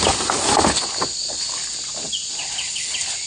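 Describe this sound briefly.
Steady high-pitched insect chorus.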